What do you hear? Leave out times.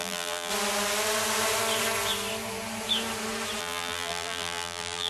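Small FPV drone's propellers giving a steady buzzing hum, with short high chirps at irregular intervals over it.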